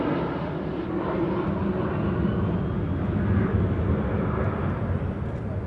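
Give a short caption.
The Antonov An-178's twin turbofan jet engines are heard from the ground as a steady rumble and hiss while the aircraft banks away overhead.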